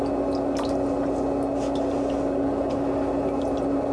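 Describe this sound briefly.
Steady low hum with an unchanging pitch.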